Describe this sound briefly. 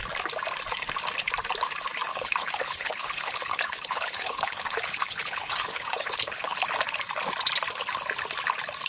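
Shallow rocky stream trickling over stones, a steady sound of running water.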